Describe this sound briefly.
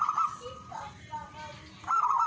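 Zebra dove (perkutut) singing.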